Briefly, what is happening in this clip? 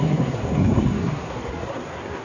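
Steady rushing outdoor noise on a phone microphone.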